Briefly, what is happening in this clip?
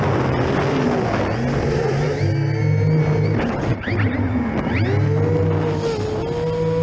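Motors and propellers of a 12S X-class FPV quadcopter heard from its onboard camera: a loud whine that keeps rising and falling in pitch with the throttle, over a rushing noise.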